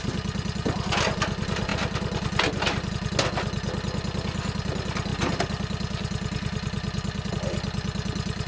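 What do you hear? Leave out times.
John Deere Gator utility vehicle's engine idling with a steady throb, with several clunks and knocks as a deer is heaved into its steel cargo bed.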